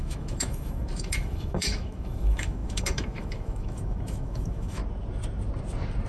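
Scattered light metallic clicks and clinks of a hand clamp tool working on a Hyundai Elantra's front brake caliper as it is tightened to push the caliper piston back, with one sharper click about one and a half seconds in.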